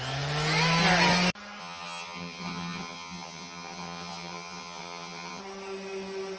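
A rising whine ends in an abrupt cut about one and a half seconds in. Then an electric orbital sander runs at a steady pitch against the pine boards of a headboard, sanding the face smooth.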